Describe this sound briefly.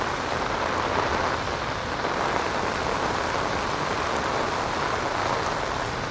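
Heavy rain falling steadily on a paved road and grass, an even hiss that barely changes.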